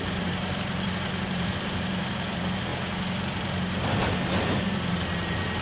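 Heavy diesel engine of a mobile crane running steadily at idle, a constant low drone, swelling briefly about three and a half seconds in.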